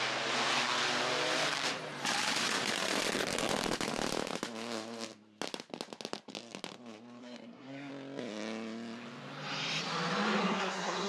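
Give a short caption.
Rally cars driven flat out, engines revving high and dropping back repeatedly through gear changes and corners.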